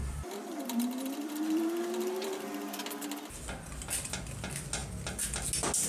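Metal clicks and rattles as parts inside an old circular saw's rusty blade guard are handled and worked loose, with a few sharp clicks near the end. Before that, for about three seconds, there is a low whirring tone that dips and then rises slowly in pitch.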